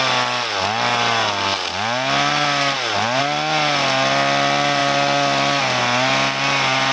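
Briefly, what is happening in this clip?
Stihl chainsaw cutting through a fallen log.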